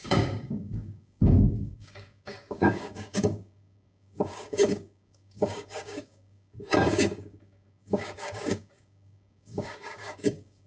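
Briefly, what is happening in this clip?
Kitchen knife cutting turkey breast into strips on a wooden cutting board.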